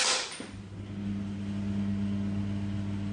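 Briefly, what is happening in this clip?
A wall light switch clicks on and, a moment later, a bathroom extractor fan starts up with a steady electrical hum.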